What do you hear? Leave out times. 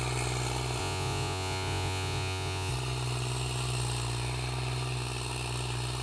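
Kubota L3608 tractor's diesel engine running steadily while pulling a disc plough through the soil.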